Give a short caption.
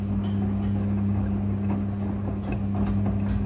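Midea front-loading washing machine's drum turning during the wash.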